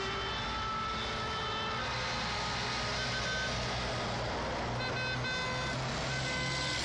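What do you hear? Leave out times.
Convoy of trucks driving past with engines running and tyre noise on the road.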